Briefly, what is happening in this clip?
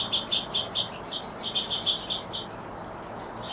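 Small finches at a seed feeder chirping.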